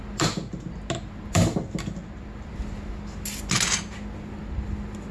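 Three sharp metal-on-metal hammer blows, about half a second, a second and a half and nearly three and a half seconds in, with a couple of lighter knocks between. A steel hammer is striking a tool held against a bolt on a motorcycle engine's crankcase.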